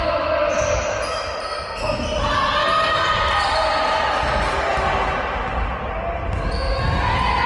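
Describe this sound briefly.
A basketball being dribbled and bouncing on a wooden sports-hall floor during play, with players' voices calling out. The sound echoes in the large hall.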